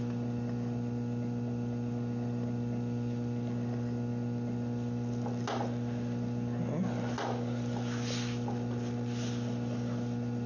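Steady electrical mains hum, with two sharp clicks about five and a half and seven seconds in and a few faint handling noises between them.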